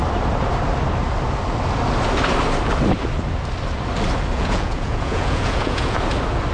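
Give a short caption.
Steady low rumble of a vehicle on the move: engine and road noise heard while riding along.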